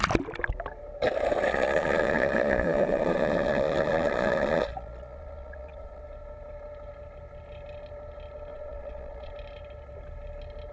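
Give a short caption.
Knocks and handling noise.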